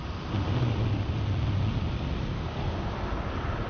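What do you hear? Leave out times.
Steady rush of wind and road noise from a car driving along, with a low rumble underneath.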